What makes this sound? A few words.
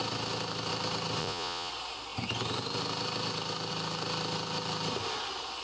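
engine starter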